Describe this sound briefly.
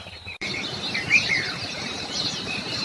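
Many short, high chirps, each falling in pitch, some overlapping, over a steady background hiss.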